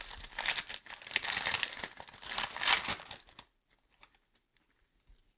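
Foil trading-card pack wrapper crinkling and tearing as it is opened, for about three and a half seconds, loudest near the end.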